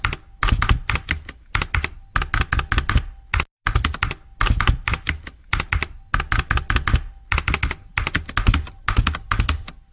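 Computer keyboard typing: quick runs of keystrokes in clusters with short pauses between them, and a brief break about three and a half seconds in.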